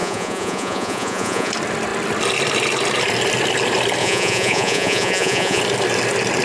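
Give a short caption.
Brastemp Ative BWL11 top-loading washing machine filling: a steady stream of water pouring from the inlet into the tub of clothes.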